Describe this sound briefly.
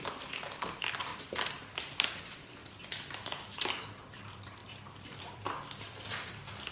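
Several young kittens crunching dry kibble from a plastic tray: a faint, irregular run of small crunches and clicks throughout.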